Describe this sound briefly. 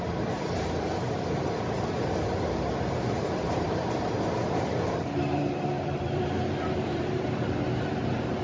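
Heavy machine-shop machinery, likely a metal lathe, running steadily with a low mechanical hum.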